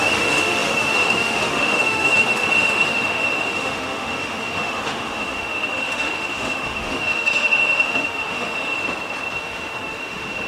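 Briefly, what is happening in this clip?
English Electric Class 40 diesel locomotive running at low speed over pointwork, with a steady high-pitched turbocharger whistle over the engine and wheel noise. It fades gradually as the locomotive draws away.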